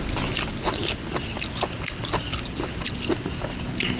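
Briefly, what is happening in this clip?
A person chewing and crunching mouthfuls of raw beef and fresh greens close to the microphone, with many sharp wet mouth clicks scattered irregularly throughout.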